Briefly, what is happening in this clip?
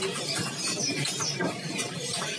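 Many caged songbirds chirping and cheeping in quick, scattered calls, with sharp clicks and taps from the bamboo cages mixed in.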